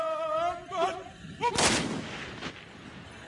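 A long, held shouted call from the charging horsemen. About two seconds in comes a single loud volley as the troupe fires its black-powder moukahla muskets together, followed by about a second of rumbling echo that fades.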